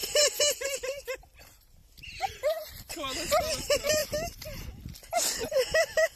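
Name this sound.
laughter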